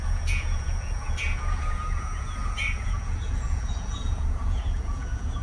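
Low, steady rumble of a truck's engine heard inside the cab, with a few short bird chirps at irregular intervals.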